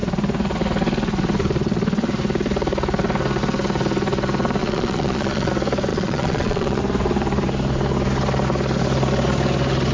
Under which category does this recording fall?
Soundscapes > Urban